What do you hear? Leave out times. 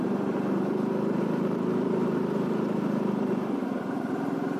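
Motorcycle engine running steadily at low speed.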